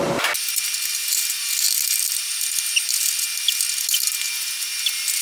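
A few small clicks and ticks, with a sharp one about three and a half seconds in, over a faint high hiss: a thin knife being worked into the glued seam between a violin's top and ribs to open the instrument.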